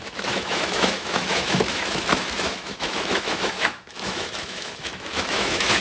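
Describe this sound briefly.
Plastic bags crinkling and rustling: first a garbage bag pressed down to squeeze out air.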